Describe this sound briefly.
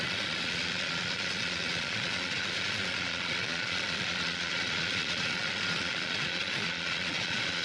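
Cars driving onto a chain ferry's loading ramp, each car's front and rear wheels thumping in turn over the ramp edge.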